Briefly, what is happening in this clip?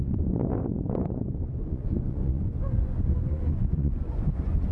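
Wind buffeting the microphone.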